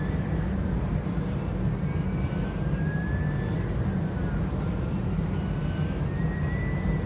near Allrath, Germany - Whistling windgenerator
Wind generators are a green face of energy production in this area otherwise dominated by huge opencast brown coal mines and associated power stations. All are owned by the company RWE AG, one of the big five European energy companies. Each wind generator has different sound. This one has a characteristic whistle the acoustics of which are weird. The sound can only be heard in certain spots, not necessarily those closest to the turbine.